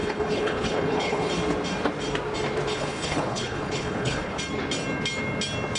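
Heavy machinery of the bascule bridge running: a steady loud rumble, with a rapid even clatter of about four clicks a second that comes in about halfway.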